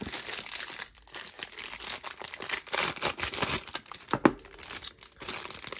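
Knife packaging being unwrapped by hand: a continuous run of irregular crinkles and rustles.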